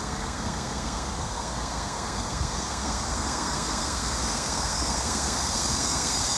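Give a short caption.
Steady outdoor ambience of distant road traffic.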